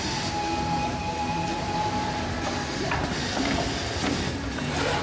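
AUTROY automatic pocket-setting sewing machine running, with a steady mechanical hum and a thin whine for the first couple of seconds. In the second half its mechanism gives several sharp clacks.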